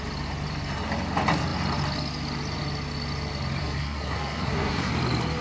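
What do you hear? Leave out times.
Bobcat S70 skid steer's small three-cylinder diesel engine running steadily as the loader drives and turns on gravel.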